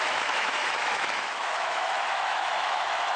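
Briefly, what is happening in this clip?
Large arena crowd applauding steadily.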